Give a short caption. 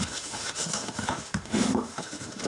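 Extra-thick cardstock being folded along its score lines and creased with a bone folder: repeated scraping rubs of the folder along the folds, with many small taps and crinkles of the paper.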